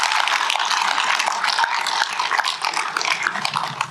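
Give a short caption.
Audience applauding, a dense patter of many hands clapping.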